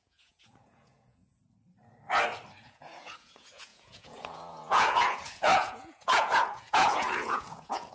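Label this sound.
dog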